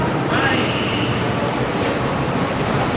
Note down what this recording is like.
traffic, busses, trucks, motorbikes, horse carts